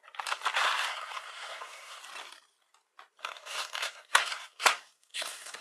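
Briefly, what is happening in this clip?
Cardboard collector-figure box and clear plastic blister tray being handled and unpacked: scratchy sliding and crinkling in irregular bursts.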